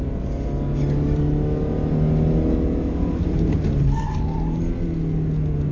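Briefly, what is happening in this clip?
BMW car engine heard from inside the cabin, driven hard along a twisting road: the engine note climbs under acceleration and falls away at gear changes and lifts for corners, several times over.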